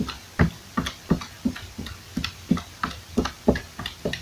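Hands patting in a steady rhythm, about three soft thumps a second, each with a light click.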